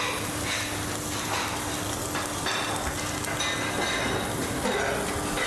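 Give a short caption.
Dry-aged beef steak sizzling steadily as it sears in a hot ridged grill pan after sous-vide cooking, over a faint steady hum. Now and then a short clink or knock of a plate or utensils.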